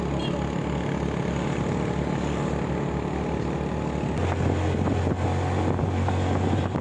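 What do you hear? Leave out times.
Motorcycle engine running under way.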